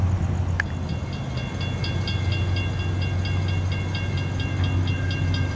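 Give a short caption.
Grade-crossing warning bells ringing in a rapid, steady rhythm.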